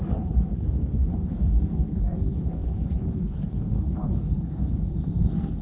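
Steady high-pitched drone of insects, over a low rumbling noise, with a few faint chirps.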